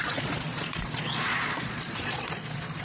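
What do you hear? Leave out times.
Forest insects buzzing steadily.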